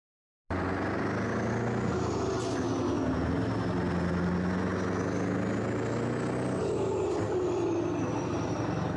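Scania 143M truck's 14-litre V8 diesel running loud and steady as the truck pulls away, with a faint high whine that slowly rises and falls above it. The sound cuts in suddenly about half a second in.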